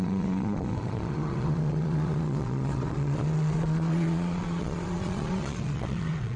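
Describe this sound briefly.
2002 Subaru WRX's turbocharged flat-four engine running hard on a chassis dyno.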